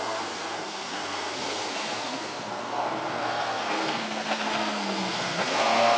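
Jet ski engine running out on the water, its pitch rising and falling as it revs. A bullmastiff splashes as it wades in the shallows, louder near the end.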